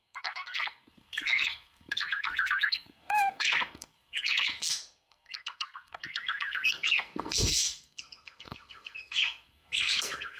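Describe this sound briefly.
Budgerigar chatter: a busy run of short warbled chirps and squawks, with a few sharp clicks between them.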